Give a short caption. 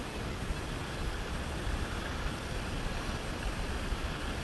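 Wind noise on the camera's microphone, a steady low rumble with small gusty peaks, over waves washing against shoreline rocks.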